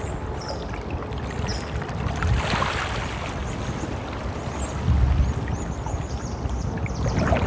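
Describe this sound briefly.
A stream flowing steadily over rocks.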